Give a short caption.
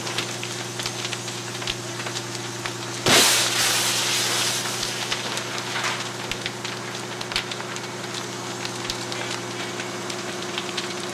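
A burning wood-frame garage crackling and popping over the steady hum of a running engine, most likely a fire apparatus.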